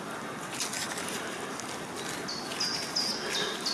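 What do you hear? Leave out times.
Scattered small crackles and clicks of dry soil, twigs and leaf litter being scraped and broken apart by hand.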